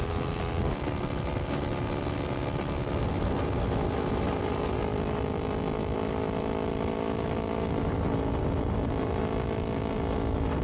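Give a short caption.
Sport motorcycle engine running at a steady cruising speed.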